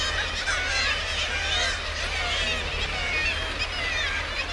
Bempton, UK - Kittiwake soundscape ...
Kittiwake soundscape ... RSPB Bempton Cliffs ... kittiwake calls and flight calls ... guillemot and gannet calls ... open lavalier mics on the end of a fishing landing net pole ... warm ... sunny morning ...
Bridlington, UK, July 2016